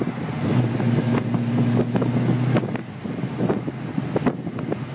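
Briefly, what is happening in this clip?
Big-block 454 V8 with headers and two-chamber Flowmaster mufflers heard from inside the cabin while cruising.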